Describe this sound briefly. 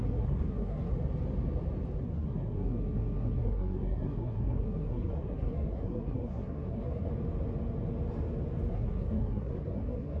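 Steady driving noise from inside a moving road vehicle: engine hum over tyre and road rumble.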